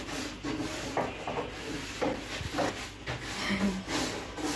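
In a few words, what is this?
birdcage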